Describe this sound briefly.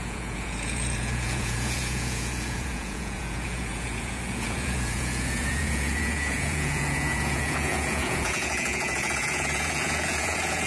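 Truck-mounted borewell rig drilling with a compressed-air down-the-hole hammer, its engine and compressor running. There is a dense, steady hammering hiss as air blasts muddy water and rock cuttings out of the hole.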